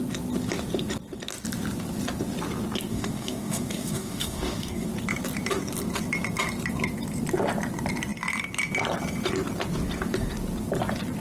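Close-miked chewing of a soft chocolate pastry, with wet mouth clicks. Past the middle, ice clinks in a glass of iced coffee as it is lifted to drink.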